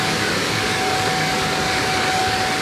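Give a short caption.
Steady hiss with a constant mid-pitched whine running under it, even in level throughout.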